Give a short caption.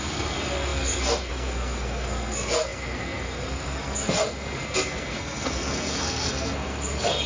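Heavy diesel trucks' engines running with a low rumble as they pull slowly round a steep hairpin bend.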